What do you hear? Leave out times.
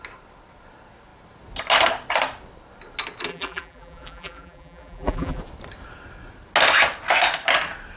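Metal clicking and clatter from a stopped lathe's chuck as a workpiece is set in its jaws and the chuck is tightened with a chuck key. The clicks come in several short bursts.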